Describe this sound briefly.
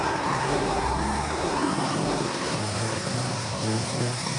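Heavy military tractor truck's diesel engine labouring in mud, revving up and falling back several times.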